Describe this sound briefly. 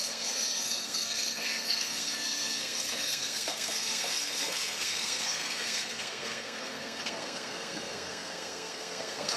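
Crushed concrete rubble scraped across the floor slab by a demolition excavator's pulverizer attachment and pouring down through an opening in the floor.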